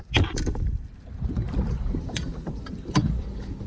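Wind rumbling on the microphone and water slapping against a fishing kayak, broken by several sharp knocks and clatters as the rod and a landing net are handled aboard. The loudest knocks come about half a second in and again just past three seconds.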